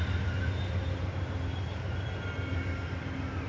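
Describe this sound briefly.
Amtrak Superliner bilevel passenger cars rolling past: a steady low rumble of steel wheels on the rails.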